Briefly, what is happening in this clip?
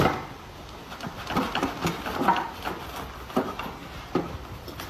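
Knife chopping into a whole jackfruit on a wooden block.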